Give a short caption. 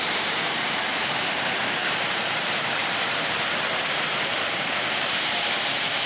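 Spring water gushing from the ground and rushing over limestone rocks in a shallow channel: a loud, steady rush close to the microphone.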